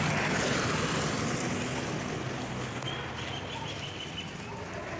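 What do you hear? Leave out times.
Outdoor road ambience with a motor vehicle passing.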